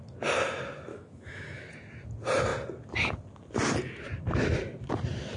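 A person breathing close to the microphone: a handful of separate breaths, a second or two apart, with quiet between them.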